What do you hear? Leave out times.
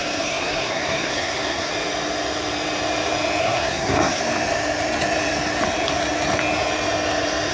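Electric heat gun running steadily, its fan blowing hot air with a constant hum to soften clear film being stretched over a motorcycle fairing.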